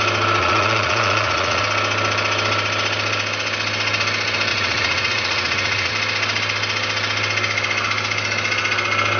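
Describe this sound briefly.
Scroll saw running steadily, its fine blade cutting through a thin brass bar backed by plywood.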